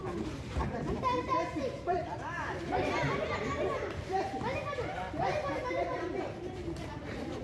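Several children's voices talking and calling out at once, overlapping throughout.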